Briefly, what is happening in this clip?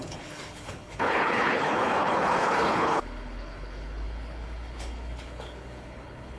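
Inside a 1949 two-axle Type N tram (a wartime KSW design) running along the track: a loud rumble of wheels and running gear that fades as the tram slows to a stop.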